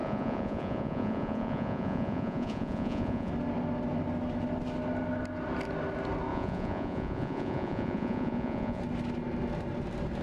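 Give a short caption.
Inside a VDL Commander bus running at speed: a steady drivetrain drone and whine, with the grinding from the rear that comes on at high speed, and a few light rattles.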